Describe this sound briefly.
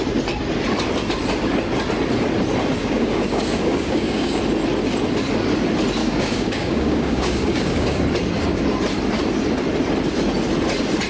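Passenger train's coaches running slowly into a brick-lined tunnel: a steady rumble of wheels on rails, with scattered clicks as the wheels pass over the track.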